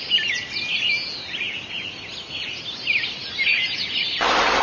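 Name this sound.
water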